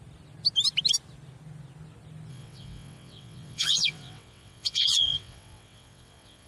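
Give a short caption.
A small songbird chirping.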